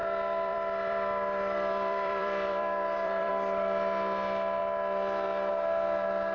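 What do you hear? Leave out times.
A chorus of horns and sirens sounding together in one long, steady, many-toned chord, the customary salute as a ship slides down the slipway at its launch.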